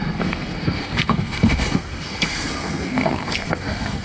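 Scattered clicks and knocks from gloved hands handling a freshly caught young yellowtail over a steady wash of water and wind noise.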